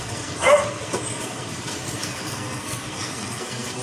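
A single short dog bark less than a second in, over a steady low engine hum.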